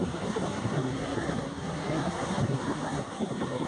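Wind buffeting the microphone: a steady, uneven rushing rumble with no clear tones.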